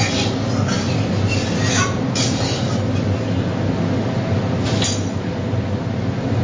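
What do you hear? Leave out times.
Steel tongs and utensils clinking and knocking against steel pans on a gas stove, a handful of sharp clinks spread through.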